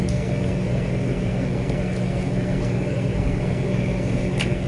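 Steady low machine hum in a small room, with a faint click about four and a half seconds in.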